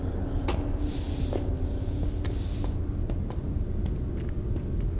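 Low, steady rumbling drone with a faint hum over it, scattered light ticks and two soft hissing swells about one and two seconds in.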